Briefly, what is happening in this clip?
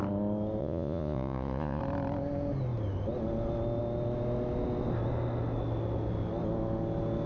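Triumph Daytona 675's three-cylinder engine under way.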